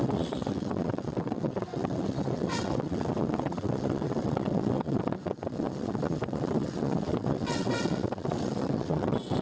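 Steady wind and road noise heard from inside a moving road vehicle with its window open. A vehicle horn gives a short toot about three seconds in, a longer blast around eight seconds, and a weaker toot shortly after.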